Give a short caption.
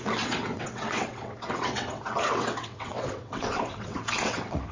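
Pit bull chewing raw meat close to the microphone: wet smacking and licking of lips and tongue, with many irregular short clicks.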